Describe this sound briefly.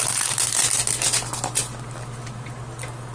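Crinkling and rustling of card-pack packaging and trading cards being handled.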